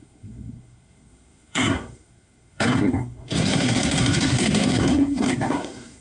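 Jack industrial straight-stitch sewing machine stitching in short runs, tacking a fabric strip down. A brief burst comes about two seconds in, then a longer run of rapid stitching lasting about two seconds, which eases off in a few short spurts. A sharp click comes at the very end.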